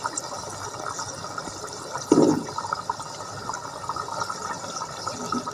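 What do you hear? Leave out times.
Tomato-masala gravy with potato chunks bubbling and simmering in a metal pan, with a few sharp knocks and clicks as the potatoes are stirred in.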